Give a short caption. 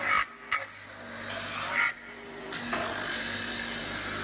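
CNC metal spinning machine forming a steel blank. The forming roller presses and rubs against the spinning steel with a steady, harsh scraping over a low hum from the machine.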